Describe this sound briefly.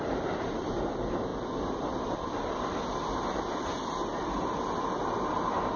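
A New York City subway train of R68 cars running through an underground station without stopping: the steady rumble and rattle of steel wheels over the rail joints, lasting the whole pass.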